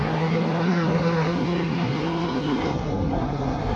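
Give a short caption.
Small-block V8 of a DIRTcar 358 dirt modified, heard from inside the cockpit, running at varying throttle with its pitch rising and falling.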